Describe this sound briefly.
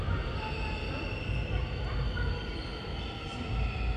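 Seoul Subway Line 4 train pulling into an underground station: a loud, steady rumble of the cars running on the rails.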